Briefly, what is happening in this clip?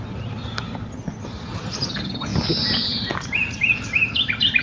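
Common nightingale singing.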